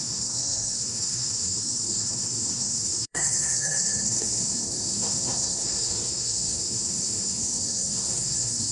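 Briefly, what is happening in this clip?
Steady high-pitched buzzing of an insect chorus.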